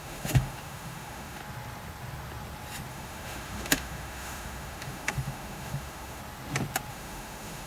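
Scattered light clicks and knocks of tool handling at a car windshield, about six in all at uneven gaps, over a faint steady hum.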